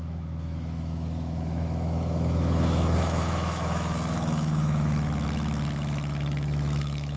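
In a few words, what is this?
light aircraft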